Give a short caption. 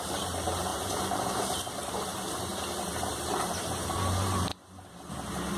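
A steel spatula scraping and stirring a masala paste around an aluminium kadai, over a steady mechanical hum.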